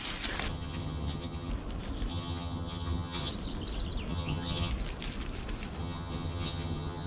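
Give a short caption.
Dry pine needles and leaf litter rustling and crackling under a hand as a mushroom is pulled from the forest floor.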